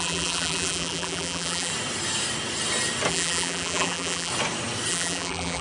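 Motorised sheet-metal rolling machine running steadily as its rollers curl a steel sheet into a tube. A few sharp metallic clicks come around the middle.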